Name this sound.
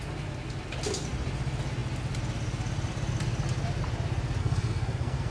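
engine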